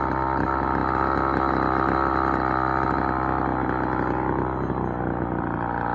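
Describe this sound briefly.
Homelite Super XL Auto single-cylinder two-stroke chainsaw cutting through a log at high revs, the revs sagging and recovering several times as the chain bites.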